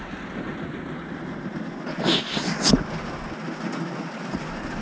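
Heavy rain drumming on a tractor cab's roof and windows, heard from inside the cab as a steady hiss. Two brief louder knocks or rustles come about two and three seconds in.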